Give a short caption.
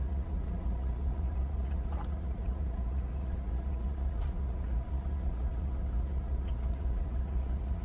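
Steady low rumble of a car heard from inside the cabin, with a faint steady hum above it.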